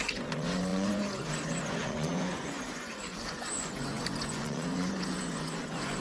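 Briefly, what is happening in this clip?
Chainsaw from nearby tree felling.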